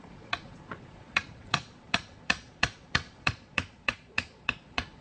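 Bamboo stake being hammered into the soil, about three sharp ringing knocks a second, the first couple lighter.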